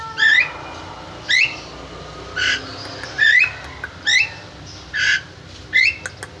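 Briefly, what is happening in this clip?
Javan myna calling over and over.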